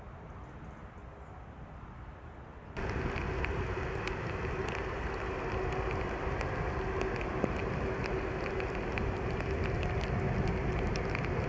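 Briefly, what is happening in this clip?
Airbus A380 jet engine noise fading away as the aircraft moves off.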